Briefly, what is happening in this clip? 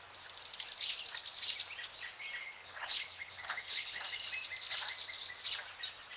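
Birds chirping and trilling in repeated high phrases.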